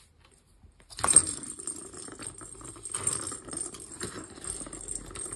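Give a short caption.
Plastic circular cat track toy clattering and rattling as a kitten bats at it and its spring-mounted feather wand.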